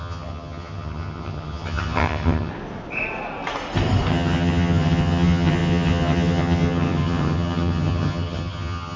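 Ice hockey game: a sharp crack about two seconds in, then a short whistle blast, then an arena crowd cheering a goal from about halfway through.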